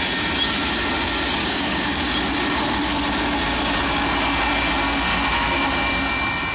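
Freight train passing close by: loaded covered hopper cars rolling on steel rails with a steady rumble and a thin, steady high whine. From about halfway through, the rear pusher locomotive, a GE ES44AC diesel-electric, passes and its engine adds a steady low hum.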